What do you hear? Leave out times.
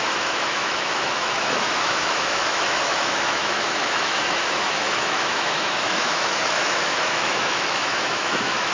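Steady rushing noise of motorway traffic passing, even and unbroken.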